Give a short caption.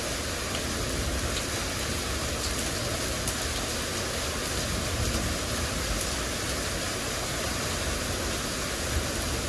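Heavy rain pouring steadily in a thunderstorm: a dense, even hiss.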